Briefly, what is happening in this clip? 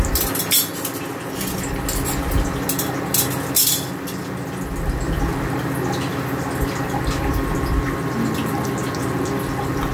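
Breaded chicken cutlets deep-frying in hot oil, a steady sizzle.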